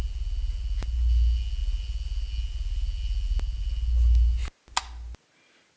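Low, loud suspense rumble of a horror-film soundtrack, swelling every few seconds under a thin steady high tone. It cuts off abruptly about five seconds in after a short sharp burst.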